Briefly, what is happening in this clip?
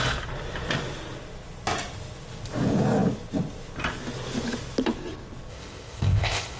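Irregular knocks and clinks of a circuit board and small metal tools being handled and set down on a workbench.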